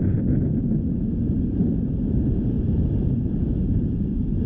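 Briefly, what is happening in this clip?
Wind buffeting a moving microphone: a loud, steady low rumble.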